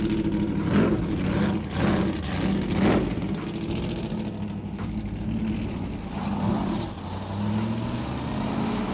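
Nissan Primastar van's engine running as the van drives slowly in and pulls up close by, a steady low drone.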